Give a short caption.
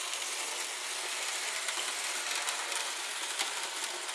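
Model steam locomotive running on a layout track.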